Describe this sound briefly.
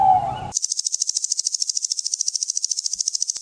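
An owl call.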